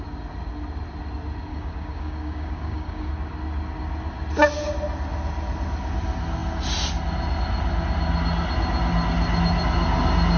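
Class 66 diesel freight locomotive approaching under power, its EMD two-stroke V12 growing steadily louder, with a deep steady engine note coming up strongly over the last few seconds. Two brief hissing bursts break in, about four seconds in and again a couple of seconds later.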